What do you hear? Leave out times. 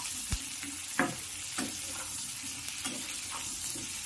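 Jackfruit pieces with onion and chilies sizzling in oil in a metal wok, with a spatula stirring and scraping and knocking against the pan.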